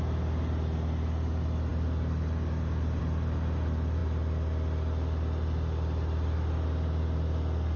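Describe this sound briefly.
Steady, loud engine drone of a sightseeing aircraft heard from inside the cabin, an unchanging low hum with a few higher steady tones over it.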